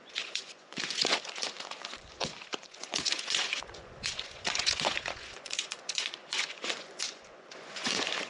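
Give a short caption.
Dry dead branches and twigs being handled and broken up on a pile: irregular brittle crackling with many sharp snaps.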